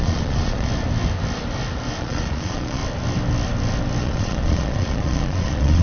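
Rooftop air-conditioning condensing units running: a steady low hum and fan whir with a faint, even pulsing.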